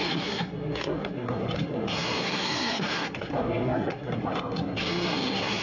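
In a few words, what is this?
cordless drill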